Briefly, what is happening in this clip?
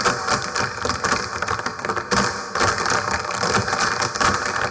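Tap shoes of a large group of dancers striking a stage floor, a fast, dense stream of sharp metal taps that begins abruptly.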